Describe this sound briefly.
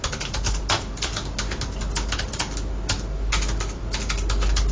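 Typing on a laptop keyboard: a continuous, irregular patter of key clicks over a low, steady hum.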